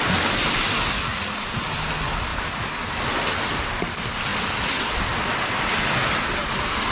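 Waves breaking and washing on a beach, with wind rumbling on the microphone.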